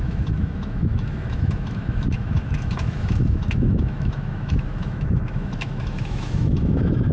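Low rumble of an idling car with scattered light clicks of hooves as a band of Salt River wild horses walks across dry desert ground.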